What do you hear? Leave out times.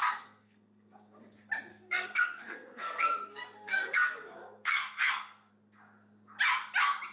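Puppies barking during rough play: short barks in quick runs.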